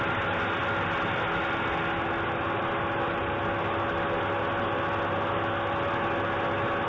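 Workshop power-tool motor running steadily: an even whir with a few steady hum tones and no change in speed.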